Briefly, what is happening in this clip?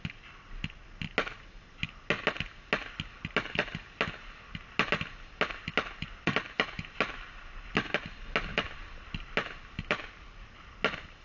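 Fireworks shells launching and bursting.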